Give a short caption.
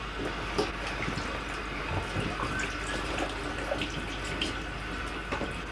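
Water running from a tap into a stainless-steel sink, steady, with small irregular splashes.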